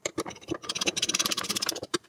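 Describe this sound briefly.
A screwdriver turning the CPU cooler's mounting screws down into a motherboard.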